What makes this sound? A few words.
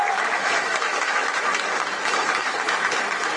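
applause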